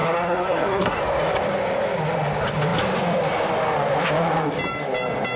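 Rally car's turbocharged engine revving up and down through gear changes as the car is driven hard through a corner. From about four and a half seconds in, a fast series of sharp crackles runs over the engine note.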